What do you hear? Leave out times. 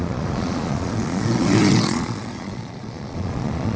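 Steady engine and tyre noise of a car driving along a town road.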